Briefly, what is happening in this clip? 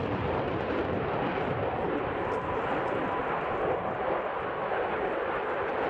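Jet engine noise of a USAF Thunderbirds F-16 fighter in display flight.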